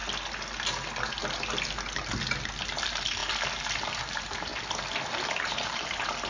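Pieces of boiled chicken leg and thigh frying in hot oil in a pan: a steady sizzle with scattered small pops and crackles.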